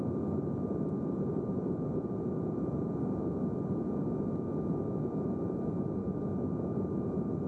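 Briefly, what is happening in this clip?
Steady cabin noise of a Bombardier CRJ900 in flight, heard from a rear window seat close to its tail-mounted GE CF34 turbofans: a constant deep rush of engine and airflow noise with a thin, steady high whine running through it.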